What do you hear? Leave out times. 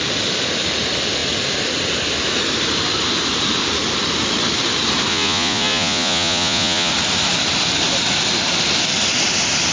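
Waterfall cascading over rocks close by.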